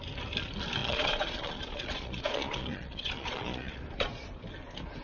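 Mountain bike rolling fast down a dirt singletrack: tyres on loose dirt, the bike's chain and frame rattling, and wind buffeting the microphone, with a few sharp knocks over bumps.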